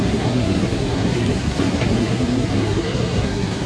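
Room air conditioning running with a steady hum and hiss. A few faint ticks come about one and a half to two seconds in.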